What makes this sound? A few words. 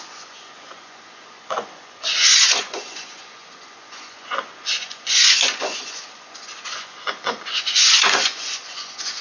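book pages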